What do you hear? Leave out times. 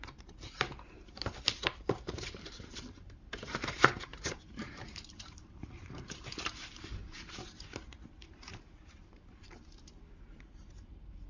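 Paper rustling and crinkling as banknotes, cash envelopes and a paper tracking card are handled, with irregular sharp clicks and taps.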